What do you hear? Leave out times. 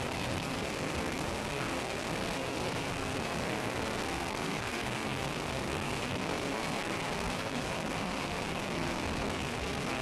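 Cessna 185's engine and propeller running steadily in flight, mixed with wind rush, picked up by an onboard camera's microphone. It sounds loud and overdriven, with a constant high tone over the noise.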